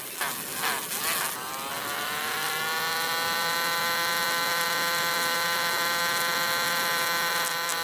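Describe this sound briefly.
Small electric motor of a toy tractor whining as it spins a miniature circular sander wheel through a rubber-band belt.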